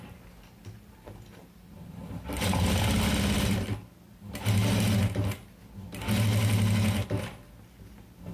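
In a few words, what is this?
sewing machine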